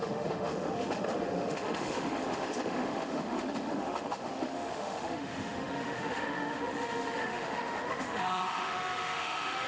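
Tandy Center Subway car running on the track, its wheels rattling and clicking over the rails. Near the end a steady horn sounds for about two seconds.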